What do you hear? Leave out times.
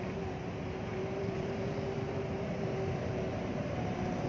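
Steady road traffic: the engines of cars, jeepneys, motorcycles and buses running in slow, crawling traffic.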